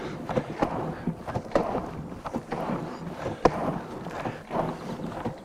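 Fresh cream sloshing inside a hanging wooden butter churn (yayık) as it is swung back and forth by hand, swelling with each swing about once a second, with light knocks. The cream is still liquid, before it sets into butter and the sound changes.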